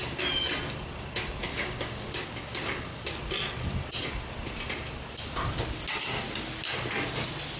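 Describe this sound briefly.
Irregular metallic clanks and rattles from a bare steel-tube go-kart frame being dragged and manoeuvred.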